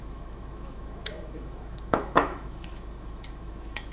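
A metal spoon clinking and scraping against a ceramic bowl as sugar is scooped out, with scattered light ticks and two sharper, ringing clinks about two seconds in.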